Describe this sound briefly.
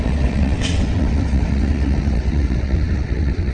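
Freight train of covered grain hopper cars rolling past with a low rumble.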